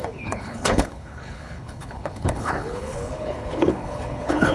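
Clicks, knocks and rattles of a Volvo XC90's plastic rear bumper cover being worked loose from the car, with a faint creak about three seconds in. A short pitched beep-like tone sounds at the very end.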